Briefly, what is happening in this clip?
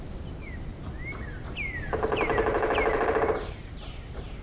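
Forest birds giving short chirps and whistles.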